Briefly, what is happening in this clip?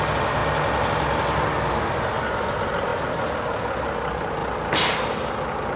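Komatsu D75S crawler loader's diesel engine idling steadily.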